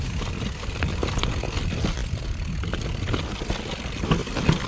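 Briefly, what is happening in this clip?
Mountain bike riding down a grassy, stony ridge trail: wind buffets the microphone while the tyres roll over dirt and stones and the bike rattles and clicks over bumps.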